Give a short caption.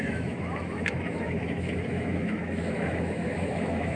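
Kubota combine harvester's engine droning steadily at one pitch, with wind buffeting the microphone. A voice calls out briefly.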